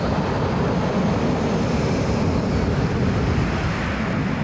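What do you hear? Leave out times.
F-35B in short-takeoff mode, its jet engine and lift fan at full power, making a loud, steady jet noise as it accelerates down the runway for a ski-jump takeoff.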